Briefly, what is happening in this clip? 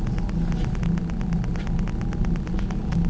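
Steady low hum of room tone, with faint, scattered small ticks and scrapes from painting tools being handled.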